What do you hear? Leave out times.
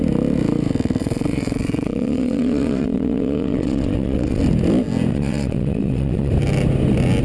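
Off-road motocross bike engine running hard on a dirt track, heard from the rider's helmet. The revs rise and fall through the corners.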